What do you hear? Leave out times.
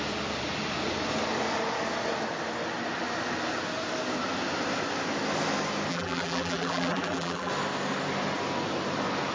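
Road traffic.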